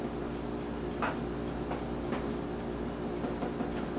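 Kitchen knife chopping turkey bacon on a plastic cutting board: a few light taps, the two clearest about a second apart, over a steady high-pitched hiss and a low hum.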